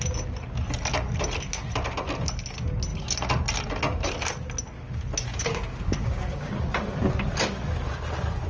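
Keys and a key card on a lanyard jangling and clicking as the card is worked into a cabin door's card lock, with many small sharp clicks; a sharper click near the end as the door is opened. A low steady hum runs underneath.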